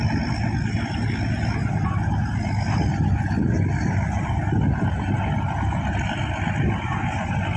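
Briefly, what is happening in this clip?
Inboard engines of small motor launches running under way across open water: a steady low rumble that swells and eases a little.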